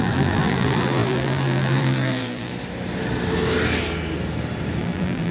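Highway traffic passing close: a vehicle's engine tone slides down in pitch as it goes by, over steady tyre noise, and another vehicle rushes past about three and a half seconds in.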